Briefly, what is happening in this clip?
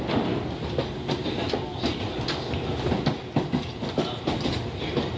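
Toyohashi Railway 1800 series electric train accelerating, heard from the gangway between cars.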